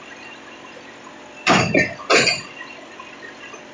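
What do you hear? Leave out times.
Hydraulic impact pile hammer driving a precast concrete (PHC) spun pile.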